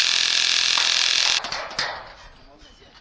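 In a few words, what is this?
power drill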